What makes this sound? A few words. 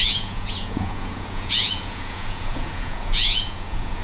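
scrub jay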